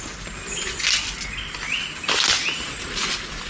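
Forest ambience with faint, repeated bird chirps, broken twice by short sharp crunches, footsteps or brush on dry leaf litter, the second louder.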